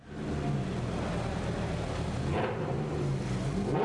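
Several sports car engines running in a road tunnel, with one revving up near the end.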